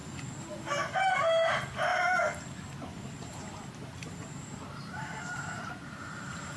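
A rooster crowing loudly in two parts, from about a second in to about two and a half seconds, then a fainter call around five seconds in.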